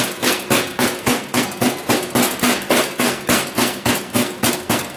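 A metal meat mallet pounding a plastic-wrapped veal cutlet on a plastic cutting board, a steady run of about three blows a second, flattening the meat for saltimbocca.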